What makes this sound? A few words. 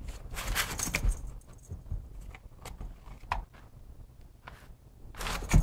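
cat scratching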